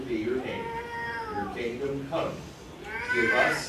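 A high-pitched voice with gliding pitch: a drawn-out note about a second in, and a louder rising-and-falling call near the end.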